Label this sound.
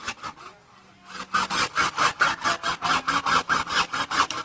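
hand saw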